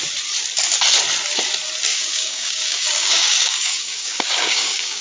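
A hoe scraping over dry dirt and scooping weeds and dead leaves into a wheelbarrow: repeated gritty scrapes and rustles, with a few short sharp knocks.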